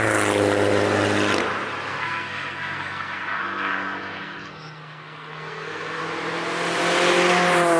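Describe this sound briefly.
Two cars driving past on a race track one after the other.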